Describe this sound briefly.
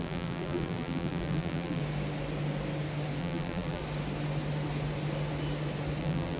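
Steady low mechanical hum and rumble with one constant low tone.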